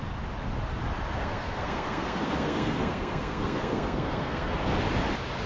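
Surf washing and breaking against jetty rocks, a steady loud rush, with wind buffeting the microphone in a heavy low rumble.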